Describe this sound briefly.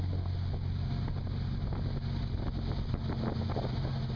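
Jet boat under way at speed: the engine's steady low drone with the wake churning and splashing behind the hull, and wind on the microphone.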